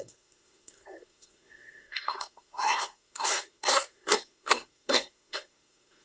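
Metal screw band being twisted down onto the threads of a glass canning jar: a run of short scraping rasps, about two a second, starting about two seconds in, with a few faint clicks before as the band is set on.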